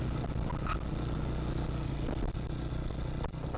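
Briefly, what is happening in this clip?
Dirt bike engine running loud under way, heard from a helmet-mounted camera.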